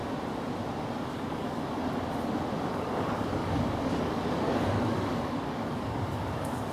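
Steady low outdoor rumble with no distinct events, swelling a little in the middle.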